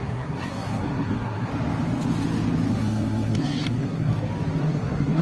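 An engine running steadily with a low hum, growing gradually louder.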